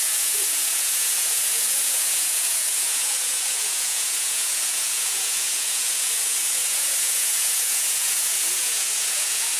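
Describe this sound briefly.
Sri Lanka Railways Class B2B steam locomotive No. 213 standing with steam up, hissing steadily and loudly from escaping steam.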